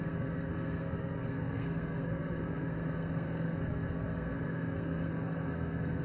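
Steady low electrical hum with several fixed tones and a faint hiss, unchanging throughout.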